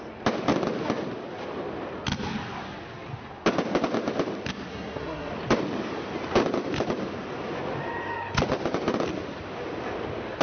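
Aerial fireworks display: shells bursting with sharp bangs every second or so, crowding into a rapid volley near the end.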